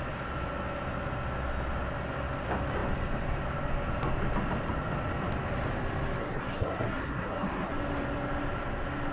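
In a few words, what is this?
excavator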